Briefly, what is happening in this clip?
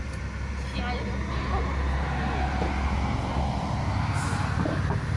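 A motor vehicle passing close by.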